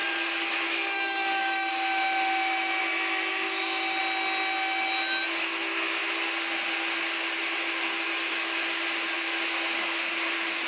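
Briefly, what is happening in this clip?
Router in a router table, running at full speed with a 45-degree chamfer bit while the edges of a whitewood block are chamfered. It makes a steady high-pitched whine.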